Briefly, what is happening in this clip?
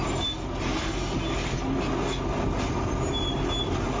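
Heavy diesel plant of a static mole plough cable-laying rig running steadily.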